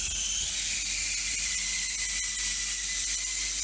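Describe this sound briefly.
Brakes of an SNCF X 76500 (AGC) multiple unit squealing as it slows into the platform.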